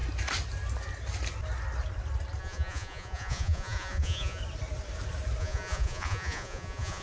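Outdoor rural ambience: a steady low rumble, a bird calling briefly about midway, and a few sharp knocks of firewood logs and branches being handled, one just after the start and one near the end.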